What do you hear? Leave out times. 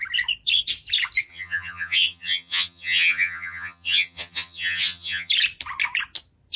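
Male budgerigar warbling: a long, near-continuous chatter of rapid chirps, squeaks and sharp clicks, broken only by short pauses.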